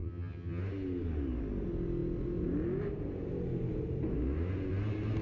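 An engine revving, its pitch rising and falling several times over a steady low rumble, starting suddenly at the beginning.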